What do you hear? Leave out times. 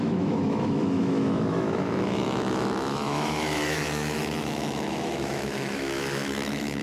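Several flat track racing motorcycle engines running hard together, their pitch rising and falling as the bikes pass.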